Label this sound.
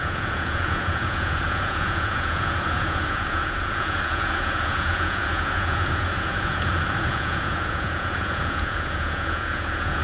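motorcycle engine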